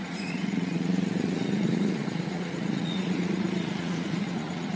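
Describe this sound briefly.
Motorcycles and a light minivan crossing a railway level crossing.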